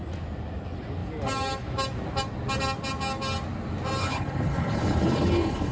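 A truck air horn sounds a quick run of short toots for about three seconds, then a diesel lorry engine rumbles louder as the truck drives close by, loudest about five and a half seconds in.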